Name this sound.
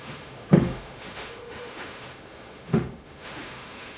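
knocks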